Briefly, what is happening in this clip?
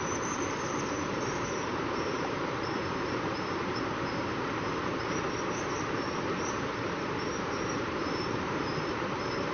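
Creek water rushing over rocks as a steady noise.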